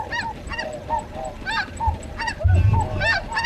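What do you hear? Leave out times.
A large flock of snow geese calling overhead: many short, high yelping honks overlapping without a break.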